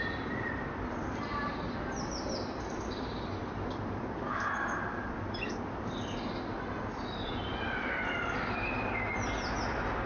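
Songbirds singing, a run of short, high, thin whistled phrases and trills, over a steady background hum. A brief louder rush of noise about four and a half seconds in.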